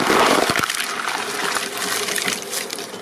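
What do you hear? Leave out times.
Twin-shaft shredder grinding full plastic soda bottles, with crunching and cracking plastic as the bottles burst and the fizzy drink gushes and sprays out.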